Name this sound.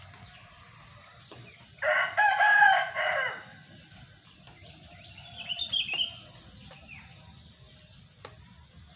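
rooster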